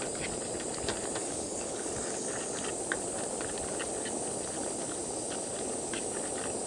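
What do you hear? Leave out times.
A camp stove burner runs with a steady rushing hiss under a metal mess tin while tongs tap and scrape the tin.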